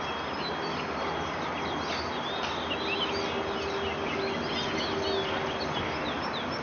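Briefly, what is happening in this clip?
Birds chirping over a steady outdoor background hum.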